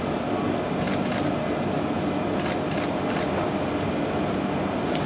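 London Underground 1962 Stock rail adhesion train approaching: a steady rumble with a few scattered clicks, and a brief hiss near the end.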